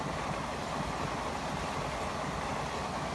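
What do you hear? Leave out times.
Indian Railways express train behind a WAP-7 electric locomotive.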